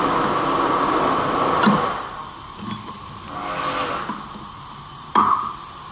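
Metal parts clicking as the gear shafts are worked inside an opened manual gearbox casing: two sharp clicks, one a little over one and a half seconds in and a louder one near the end, over a faint steady hum.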